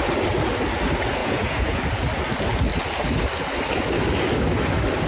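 Small waves surging and washing over rocks and shallow water, with wind buffeting the microphone in uneven gusts.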